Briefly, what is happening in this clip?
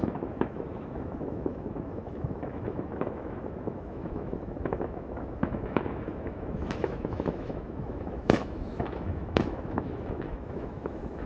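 New Year's Eve fireworks going off across the city: a continuous low rumble of distant bangs with sharper, louder reports at irregular intervals.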